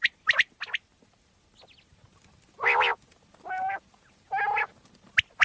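Common quail calling: short, sharp, high notes in quick pairs and threes, with three longer, lower-pitched calls about a second apart in the middle.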